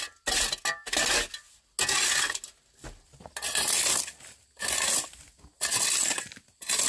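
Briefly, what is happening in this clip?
Metal shovel digging and scraping through dry, gravelly soil.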